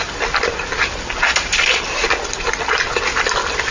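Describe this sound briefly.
Close-up mouth sounds of eating chow mein noodles.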